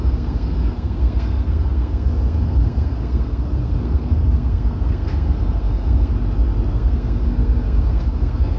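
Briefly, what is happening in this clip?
Steady low rumble of a moving passenger train heard from inside the carriage as it pulls out of the station, with a few faint squeaks and clicks from the car.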